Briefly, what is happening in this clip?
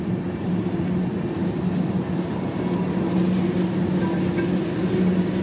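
Freight cars rolling past on steel rails.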